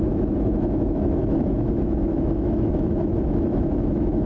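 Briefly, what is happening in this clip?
Steady in-cabin drone of a Mazda RX-8 cruising at expressway speed: its rotary engine and tyre noise on the asphalt, holding an even pitch and level throughout.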